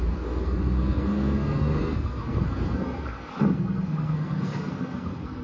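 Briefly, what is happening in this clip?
Heavy diesel tractor-trailer engines running loud and low as the trucks pull through.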